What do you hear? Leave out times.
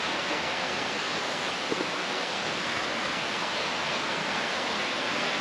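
Steady rushing of running water from a creek or falls, an even hiss that does not change.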